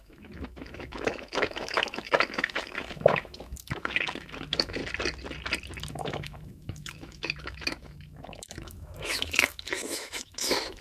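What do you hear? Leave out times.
Close-miked biting and chewing of food, with wet, crunchy mouth sounds.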